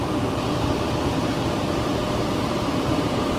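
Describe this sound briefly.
Blower motor and fan of an old Trane air handler running steadily, an even rush of air with a faint steady hum. One short click comes late on.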